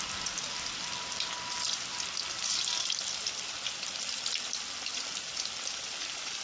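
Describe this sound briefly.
Marinated fish pieces deep-frying in hot oil in a kadai: a steady sizzle with frequent small pops and crackles, easing off gradually.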